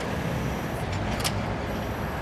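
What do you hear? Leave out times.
Metallic clicks and clunks of a Harley-Davidson WLA's controls and kick-starter as the motorcycle is readied and kicked over for starting.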